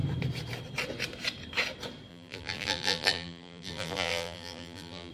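A knife cutting through a soft plum cake, its steel blade scraping and tapping against the steel plate beneath in a run of irregular light scrapes and clicks.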